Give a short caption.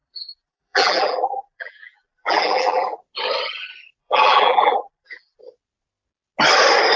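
A man breathing hard during push-ups.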